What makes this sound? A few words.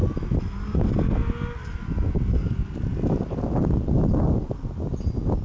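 wind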